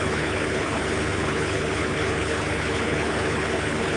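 Steady low hum with an even hiss of background noise, unchanging and with no distinct events.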